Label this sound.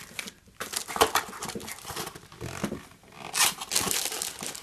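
plastic packaging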